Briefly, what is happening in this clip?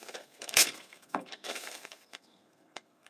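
Paper rustling and crinkling as a sheet is handled and laid over a glued wooden board, with a few sharp knocks of pieces being handled.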